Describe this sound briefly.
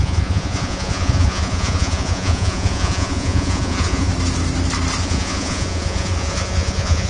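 A Chakradhar threshing machine, driven by a Force Orchard tractor, running steadily while threshing dry bean plants: the tractor engine's low, even hum under the noise of the thresher.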